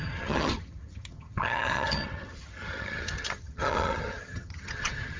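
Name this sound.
breathing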